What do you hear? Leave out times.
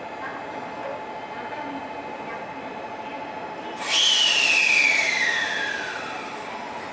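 JR Central 383 series electric train setting off.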